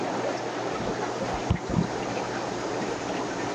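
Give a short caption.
Steady rush of running water and bubbling air from rows of aquarium filters and air pumps.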